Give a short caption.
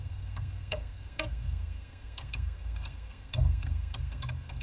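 Ratchet wrench clicking in short, irregular runs as it turns the nuts at a brake master cylinder, over a steady low rumble.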